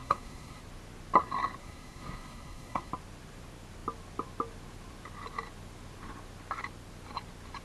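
Steel brick trowel tapping and scraping against bricks and mortar while bricks are laid: about a dozen faint, short metallic clinks at irregular intervals, the loudest about a second in.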